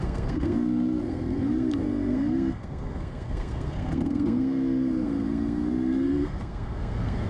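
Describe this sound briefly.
Two-stroke KTM dirt bike engine at race pace, heard from the rider's helmet. The pitch climbs and falls over and over as the rider works the throttle and shifts.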